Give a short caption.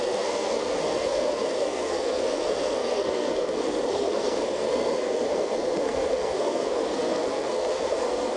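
Longboard wheels rolling fast on asphalt, with wind rushing over the microphone.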